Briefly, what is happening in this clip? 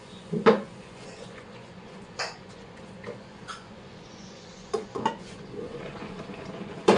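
Chopped raw pork frying in hot oil in a metal wok, with a wooden spatula stirring it and knocking against the pan.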